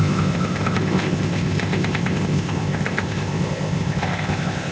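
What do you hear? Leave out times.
Motorcycle engine running at low speed, heard close up from a camera mounted on the bike behind the windshield.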